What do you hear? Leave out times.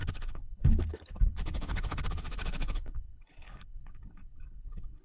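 Scratchy scrubbing on a laptop motherboard as the soldering flux is cleaned off around a freshly soldered DC jack. It comes in three long spells of quick strokes with short pauses and a few light knocks between them.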